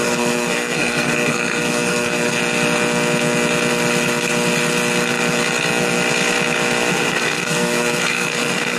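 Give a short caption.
A 15,000-volt high-voltage supply buzzes with a steady mains hum as it arcs into a lithium-ion pouch battery.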